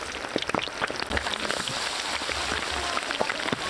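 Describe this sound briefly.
Battered frogs deep-frying in a large aluminium wok of hot oil: a steady sizzling hiss full of quick pops and crackles.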